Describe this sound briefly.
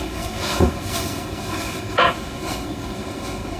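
Paintbrush working inside a wooden kitchen cabinet: faint brushing with about five light knocks as the brush and hand touch the wood.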